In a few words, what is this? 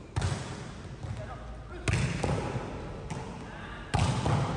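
volleyball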